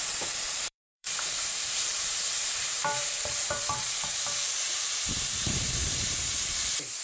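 Marinated beef pieces frying in a very hot oiled wok with a loud, steady sizzle as they are stirred with a wooden spoon. The sizzle cuts out for a moment about a second in and eases slightly near the end.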